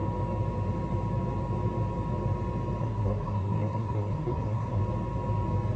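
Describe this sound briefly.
Steady background hum and hiss with a constant high-pitched whine, like a running appliance or ventilation unit.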